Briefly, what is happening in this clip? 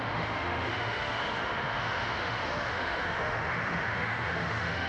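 CASA C-295M's twin Pratt & Whitney PW127G turboprops running as the aircraft taxis.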